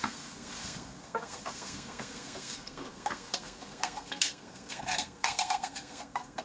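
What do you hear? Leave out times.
Kitchen clatter: utensils, dishes and pans clinking and knocking.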